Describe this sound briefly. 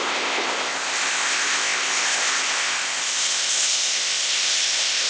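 A creek waterfall pouring down beneath a railway trestle: a steady rush of falling water.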